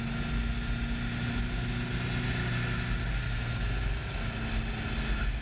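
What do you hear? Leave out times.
Opel GT driving along at a steady pace, its engine humming under loud wind and road rumble on the car-mounted microphone.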